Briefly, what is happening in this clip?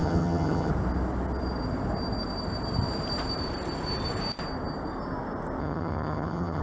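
Diesel bus engines running in a bus station.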